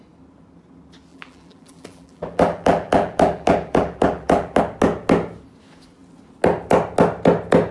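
Shoe hammer striking a new rubber half sole on a leather shoe sole, a few light taps and then two quick runs of about four blows a second, hammering the rubber down so it bonds to the sole.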